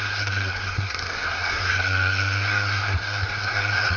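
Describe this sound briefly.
Two-stroke kart engine heard from on board, its pitch climbing in long sweeps and dropping back several times as it accelerates and lifts around the lap.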